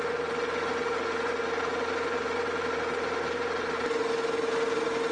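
Metal lathe running, turning a steel pin's shank down to 1 inch diameter, with a steady whine from the machine's drive. A lower hum drops away about three-quarters of the way through.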